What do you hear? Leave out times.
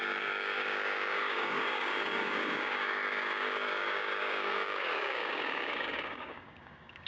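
Flex FX2271 24-volt brushless cordless reciprocating saw running with its nose churning in water.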